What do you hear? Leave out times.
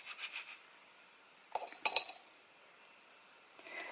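Painting supplies handled on a worktable.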